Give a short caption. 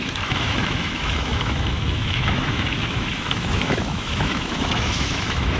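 Mountain bike descending a loose gravel track at speed: tyres crunching and the bike rattling over the stones, under heavy wind buffeting on the handlebar-mounted action camera's microphone.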